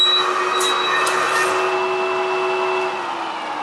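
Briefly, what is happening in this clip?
Wire-winding machinery running: a faint steady machine whir with a few sharp clicks early on.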